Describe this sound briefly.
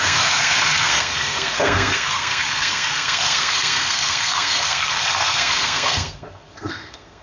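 Tap water running into a bathroom sink.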